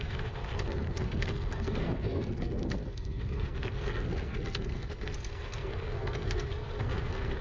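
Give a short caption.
E-bike tyres crunching and crackling over a rough path and gravel track, with wind rumbling on the microphone and a steady hum from the e-bike's motor underneath.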